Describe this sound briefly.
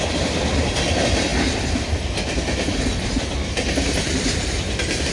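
Freight train cars, tank cars and gondolas, rolling past close by: a steady rumble of steel wheels on rail with a clickety-clack and occasional sharp clicks.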